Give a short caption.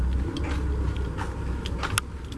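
Low, uneven rumble of wind buffeting the camera microphone outdoors, with scattered light clicks and knocks from footsteps and the camera being handled as it is carried along.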